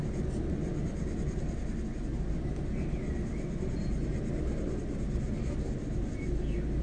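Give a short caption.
Polychromos colored pencil shading on a colouring-book page: a soft, continuous scratching of the pencil lead on paper.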